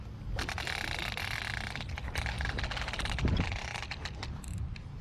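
A baitcasting reel whirring as its spool pays out line on a cast, starting about half a second in and thinning out over several seconds, with a dull thump about three and a half seconds in. Low wind rumble on the microphone runs underneath.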